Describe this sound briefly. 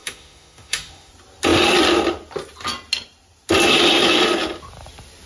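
Kitchen utensils and steel pots and dishes clinking and knocking.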